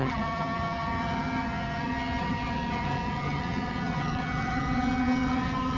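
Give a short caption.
Honda Civic VTi rally car's four-cylinder engine at full throttle, heard from inside the cabin.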